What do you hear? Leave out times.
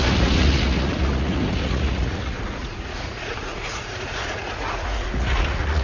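Artillery shell explosions in a film battle soundtrack.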